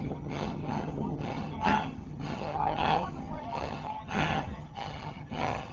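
A footballer running with the camera: rhythmic heavy breathing and footfalls, about two a second, with faint shouts of other players across the ground.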